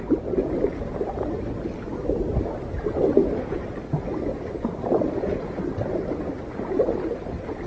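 Water gurgling and lapping around a kayak's hull as it is paddled, with irregular splashy surges about once a second.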